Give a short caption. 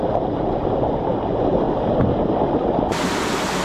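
Steady rushing of a mountain stream's cascading water.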